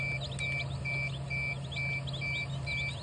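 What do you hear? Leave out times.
Many newly hatched chicks peeping continuously over a steady low machine hum.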